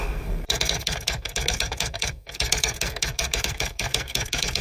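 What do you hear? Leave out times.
Typing on a keyboard.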